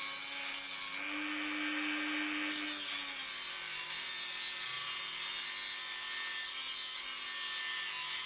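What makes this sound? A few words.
rotary tool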